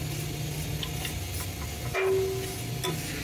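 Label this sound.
hydraulic press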